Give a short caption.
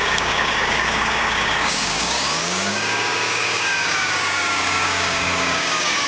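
Older International tri-axle dump truck's diesel engine revved up to run the hydraulic hoist as the dump box is raised.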